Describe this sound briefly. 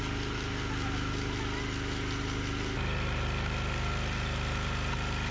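A small engine running steadily with a low, even note.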